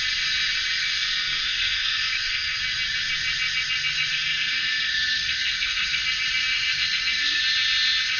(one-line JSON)
{"title": "三角崙, 埔里鎮桃米里 - Cicadas cry", "date": "2016-07-12 17:47:00", "description": "Cicadas cry\nBinaural recordings\nSony PCM D100+ Soundman OKM II", "latitude": "23.93", "longitude": "120.90", "altitude": "753", "timezone": "Asia/Taipei"}